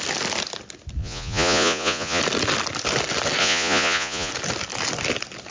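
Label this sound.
plastic bag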